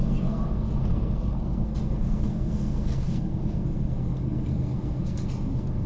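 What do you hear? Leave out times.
City bus heard from inside the passenger cabin: its engine and drivetrain run as it drives, with a whine that falls in pitch as the bus slows to a halt.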